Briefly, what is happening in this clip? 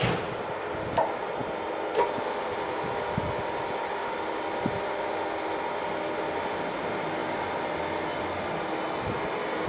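LÖWER tenoning machine with its saw unit running with no wood being fed: a steady machine sound with several even tones held throughout.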